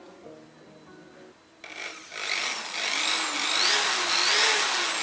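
Electric drill spinning a circular saw blade mounted on its chuck, with no wood being cut. It starts up about two seconds in, then runs loud with a whine that wavers up and down in pitch, and begins to slow near the end.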